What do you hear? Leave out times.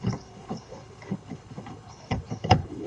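Scattered light metallic clicks and knocks of a ratchet, extension and Torx T25 socket being fitted and worked onto the small bolts of a car's AC expansion valve. The clicks come at irregular intervals.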